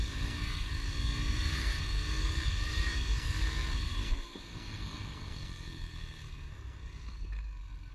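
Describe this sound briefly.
Honda CRF110 pit bike's small air-cooled single-cylinder four-stroke engine running as it is ridden along a road.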